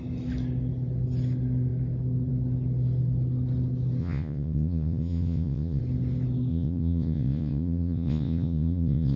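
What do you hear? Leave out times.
A low droning hum held at two steady pitches, the lower one slowly swelling and fading. Faint scattered clicks sound throughout.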